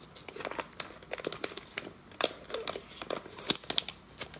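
Shiny anti-static plastic bag crinkling and crackling in the hands as its corner is pulled and crumpled around an Ethernet switch. It is a quick, uneven run of sharp crackles.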